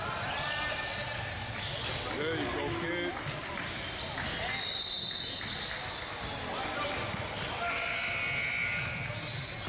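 Basketball game on a hardwood court in a large gym: a ball dribbling and bouncing, footfalls, and players and spectators calling out, all echoing around the hall. Two short high squeals stand out, one about halfway through and one near the end.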